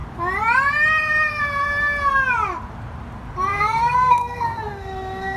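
A cat yowling in a face-off with another cat: a threat call before a fight. It gives two long wails, the first rising then falling over about two and a half seconds, the second starting about a second later and trailing off lower.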